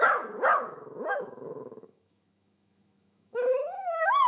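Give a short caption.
A dog barking in quick runs of two to four barks with short pauses between.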